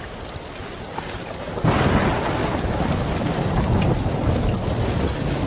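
Heavy rain falling steadily, with a sudden clap of thunder about one and a half seconds in that rumbles on through the rest.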